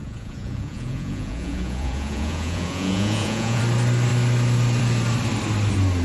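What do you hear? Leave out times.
Volkswagen Polo Mk5's CGG 1.4-litre four-cylinder petrol engine running and revved in a series of short blips that rise and fall.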